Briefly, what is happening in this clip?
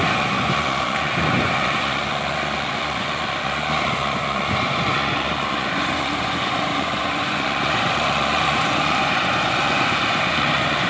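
Diesel tractor engines running steadily under load while hauling a heavily loaded sugarcane trolley.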